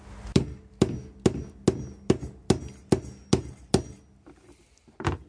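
Hammer striking a wooden block against a diecast metal toy car's roof to tap out a dent: eight evenly spaced knocks, a little over two a second, then a pause and two more.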